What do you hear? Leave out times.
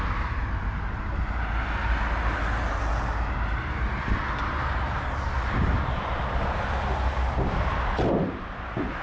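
Renault Megane 2's bonnet being shut.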